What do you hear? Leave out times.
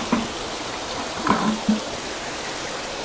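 Steady rush of water running through the fish vats of a recirculating aquaculture system.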